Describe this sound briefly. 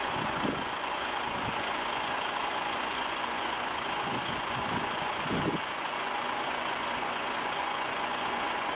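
Diesel engines of a queue of DAF XF truck tractor units idling together in a steady drone.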